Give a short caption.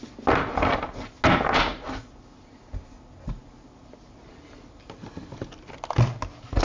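Trading-card boxes and packs being handled and opened on a table.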